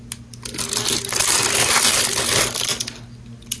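Crinkling and rustling of the toy's patterned packaging wrap as small doll accessories are handled and unwrapped, building about a second in and fading before the end.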